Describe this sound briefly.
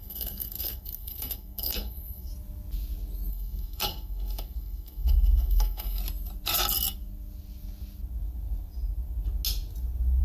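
Old hardened sealant being picked and scraped from around a lamp's glass lens with tweezers and a wooden stick: irregular scratchy rasping with scattered sharp clicks, and a few louder short scrapes.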